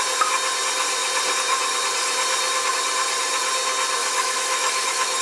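KitchenAid stand mixer running at a steady speed, its motor giving a continuous whine while the flat beater creams butter and sugar in the stainless steel bowl.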